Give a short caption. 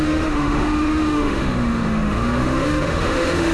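KTM Duke's single-cylinder engine pulling under throttle while riding.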